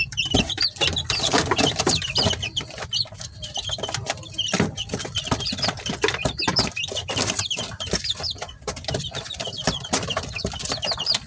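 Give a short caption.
A brood of seventeen-day-old chicks, frizzle and regular, peeping nonstop: many short, high cheeps overlapping.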